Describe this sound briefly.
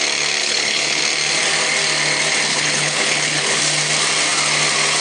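Small electric hobby motor spinning a screw auger down into wet sand, a steady whirring hum.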